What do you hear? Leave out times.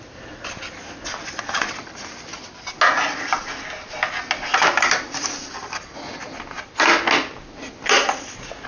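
Hand tools and motorcycle parts being handled during reassembly: scattered clicks, clinks and knocks of metal and plastic.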